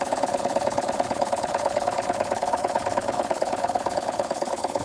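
Antique Bing Vesuv toy steam engine running fast and steady, its cylinder and flywheel making a rapid, even mechanical beat.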